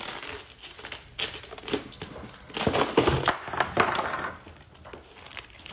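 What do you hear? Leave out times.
Packing tape pulled off the roll in repeated long rips and torn off, as a cardboard box is wrapped shut, with crinkling and handling of the box between pulls.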